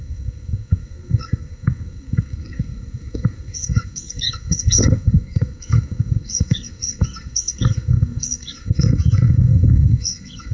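Small birds chirping in quick, high, repeated notes from about three seconds in, over low rumbling and scattered knocks.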